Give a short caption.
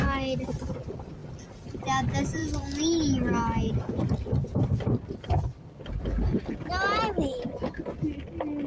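Jeep Wrangler's V6 engine running at low revs as the Jeep crawls over a rough, rutted trail, heard from inside the cabin, with intermittent low rumble and scattered knocks and creaks from the body and suspension.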